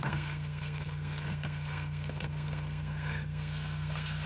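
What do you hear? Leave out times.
Irregular metal clicks and clinks of a socket on an extension bar working an intake hose clamp, some in quick clusters of two or three, over a steady low hum.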